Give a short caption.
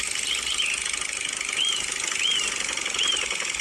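Tractor engine idling steadily with a rapid knock.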